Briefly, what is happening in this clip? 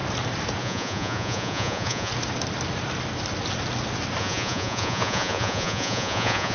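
Ice shedding from ice-coated tree branches as it thaws: a steady rain-like patter of many small ticks as pieces fall onto snow and roofs.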